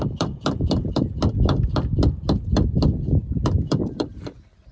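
Rapid, steady knocking, about four knocks a second, struck to wake the fish and draw them up; it stops near the end.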